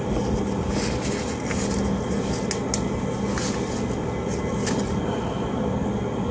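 Small plastic model-kit parts being handled and fitted together over a paper towel: light rustles and two sharp clicks close together a little under three seconds in, over a steady low hum.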